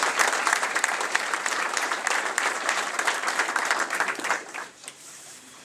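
Audience applauding in a crowded room, dying away about four and a half seconds in.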